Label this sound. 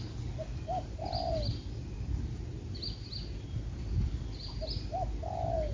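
dove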